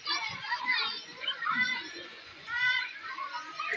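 Crowd of children playing in a swimming pool, shouting and calling out, many high voices overlapping.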